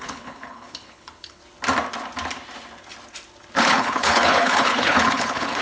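Live snails' shells clicking against each other and water sloshing as gloved hands rub them together in a sink of foamy water. About three and a half seconds in, a louder steady rush of splashing sets in and continues.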